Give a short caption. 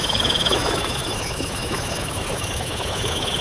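Nature ambience.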